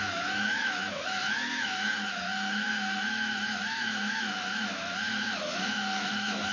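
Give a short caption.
Eastwood pneumatic underseal removal tool spinning a clawed wire-brush attachment against thick tar undercoating: a steady air-motor whine over hiss, its pitch wavering and dipping as it loads up on the heavy tar.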